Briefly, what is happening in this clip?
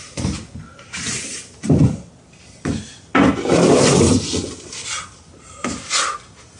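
A long staff being swung and spun in a Shaolin staff form: irregular swishes, scuffs and knocks, with feet stepping on a wooden deck.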